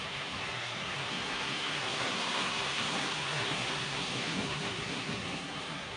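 Model freight train rolling along the layout track: a steady rushing hiss of small wheels on rail with a low motor hum underneath, swelling a little in the middle.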